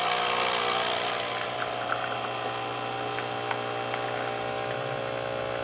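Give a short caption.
Nespresso Essenza Mini capsule machine brewing: its pump buzzes steadily.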